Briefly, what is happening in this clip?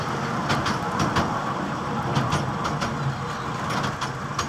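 Open wagons of a trackless road train rolling along a paved street: steady running noise with frequent short rattles and clicks from the carriages.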